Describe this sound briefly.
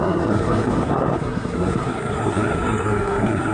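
Loud, gusty wind rumbling on the microphone, an irregular low roar that rises and falls throughout.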